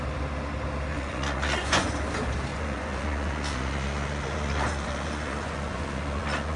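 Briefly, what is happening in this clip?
Diesel engine of a Cat E110B crawler excavator running steadily under load while it digs and swings. A few sharp metal clanks come from the bucket and arm.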